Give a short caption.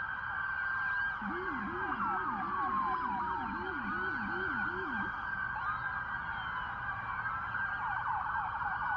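Many police car sirens sounding at once, their wailing and yelping tones overlapping and rising and falling without a break.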